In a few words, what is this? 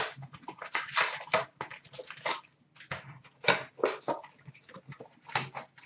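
card packs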